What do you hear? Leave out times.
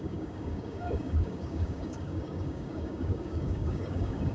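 Steady engine and road rumble inside a moving car's cabin.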